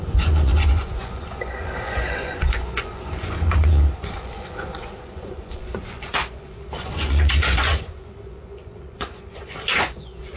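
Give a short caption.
Crafting handling noises: rubbing over a clear stamp pressed onto card.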